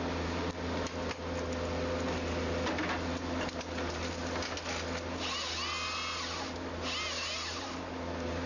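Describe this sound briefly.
Forestry harvester's diesel engine running steadily under load.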